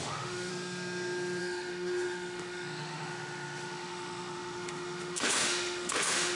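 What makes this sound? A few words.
nail gun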